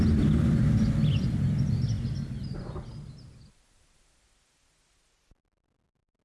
At the village parking place nearby a meeting point for biker. A man walks to his machine, sits on it, starts the engine and drives away. The sound resonating in the silent valley.
Kautenbach, Motorrad
Beim Dorfparkplatz nahe einem Treffpunkt für Motorradfahrer. Ein Mann geht zu seiner Maschine, setzt sich darauf, startet den Motor und fährt fort. Das Geräusch klingt im stillen Tal nach.
Kautenbach, motocycles
Sur le grand parking dans le village, à proximité d’un point de rendez-vous pour les motards. Un homme marche vers sa moto, s’assoit dessus, démarre le moteur et part. Le son résonne dans la vallée silencieuse.
Project - Klangraum Our - topographic field recordings, sound objects and social ambiences
Luxembourg, 10 August 2011